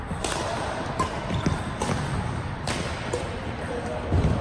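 Badminton rally: a racket strikes the shuttlecock with sharp cracks about once a second, five in all. Shoes squeak on the court, and heavier thumps come near the end.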